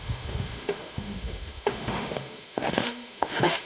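A spoon stirring food in a cooking pot, with irregular scrapes and knocks against the pot.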